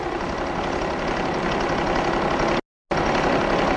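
Steady mechanical hum of a numerically controlled milling machine running, with a faint steady tone in it. The sound drops out completely for a split second a little before the end, then resumes.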